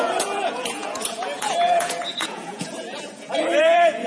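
Footballers' shouted calls on the pitch, with a few short sharp knocks in between.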